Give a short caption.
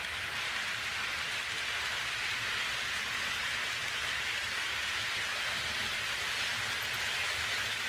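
HO scale model trains running on sectional roadbed track: a steady rolling hiss from the wheels on the rails, with a low motor hum underneath.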